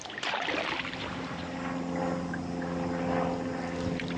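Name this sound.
canoe paddle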